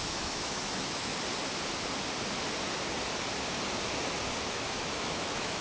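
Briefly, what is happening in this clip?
A waterfall's steady, loud rush of water cascading down a rock face into a plunge pool.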